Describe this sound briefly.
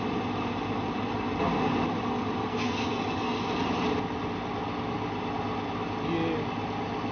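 Band saw running with a steady motor hum as its blade cuts a wooden hat block, giving a rasping sound during the cuts.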